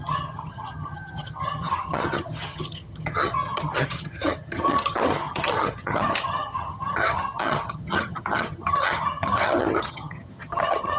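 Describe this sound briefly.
Close-up slurping and chewing of instant fried noodles, with a fork clinking and scraping against the tray.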